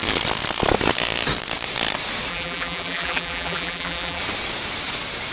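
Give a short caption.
Light taps and clicks of hand tools on a bare engine block over a steady hiss.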